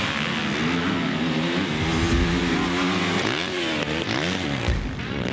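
450cc single-cylinder four-stroke motocross bike engine being ridden hard on a dirt track, its pitch dropping and climbing several times in the middle with throttle changes and gear shifts.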